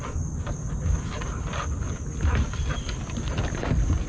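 Basset hounds tugging at a flirt pole's rope toy: irregular scuffs and clicks on a wooden deck, with a sharper knock near the end, over a steady high-pitched drone of crickets.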